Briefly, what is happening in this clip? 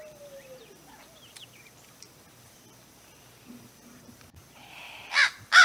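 American crow cawing.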